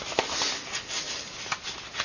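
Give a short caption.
Trading cards and paper being handled: an irregular run of small clicks, taps and rustles.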